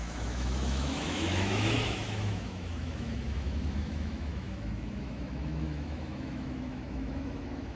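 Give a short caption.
City street traffic.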